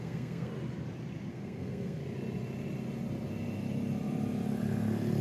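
A motor vehicle engine running steadily, its low hum growing gradually louder toward the end.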